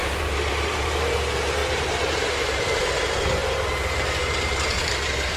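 Leopard 1 tank driving past, its V10 diesel engine running with a steady low drone and its steel tracks rolling.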